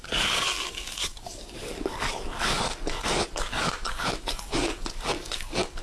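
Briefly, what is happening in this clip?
Close-miked biting and chewing of hard ice frozen with passion fruit: a dense run of sharp crunches and crackles, with a few louder bites among them.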